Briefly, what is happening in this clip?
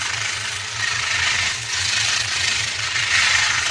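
Angle grinder with a sanding disc running continuously, the disc rasping against cured spray-foam insulation on a ceiling as it is sanded smooth.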